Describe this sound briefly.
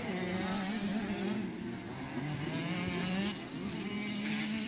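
Several motocross dirt bike engines revving up and down around the track, their pitches overlapping and rising and falling as the bikes accelerate and back off.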